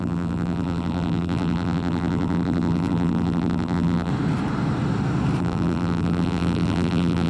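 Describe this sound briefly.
Biplane's piston engine and propeller flying low past.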